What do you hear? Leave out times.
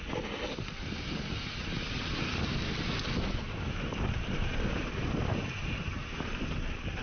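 Wind buffeting the microphone of a camera on a mountain bike descending a rough dirt singletrack. Under it runs the steady rumble of knobby tyres on the dirt, with frequent rattles and knocks from the bike over bumps.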